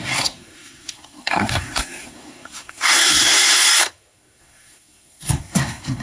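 Milwaukee M18 cordless drill with a spade bit spinning up and running for about a second, then stopping abruptly, powered by a dead 18V battery just restored by boosting it from another battery. Clicks and knocks of handling the battery and drill come before the run and again near the end.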